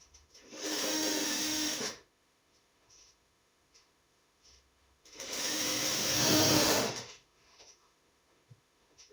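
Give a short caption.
Industrial single-needle lockstitch sewing machine stitching cotton bias binding along the edge of a patchwork rug.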